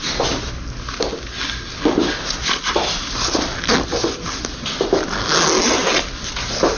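Zipper on a vintage NFL nylon jacket being worked in short, irregular pulls, with the fabric rustling as it is handled.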